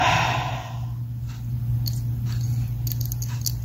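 A woman's deep breath let out through the open mouth, a breathy exhale lasting about a second, followed by a few faint clicks.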